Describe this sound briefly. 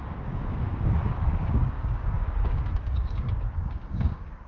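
Wind buffeting the camera microphone.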